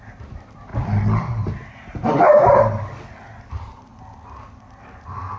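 Two dogs play-fighting, making growly vocal noises about a second in, then a loud bark a little after two seconds and another right at the end.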